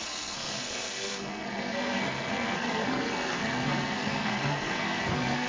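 USATC S160 2-8-0 steam locomotive moving slowly with its cylinder drain cocks open, giving a loud, steady hiss of escaping steam.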